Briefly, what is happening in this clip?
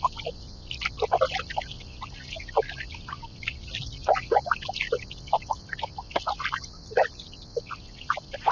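Small waves lapping and dripping against a plastic kayak hull in quick, irregular little splashes, over a steady high-pitched cicada chorus.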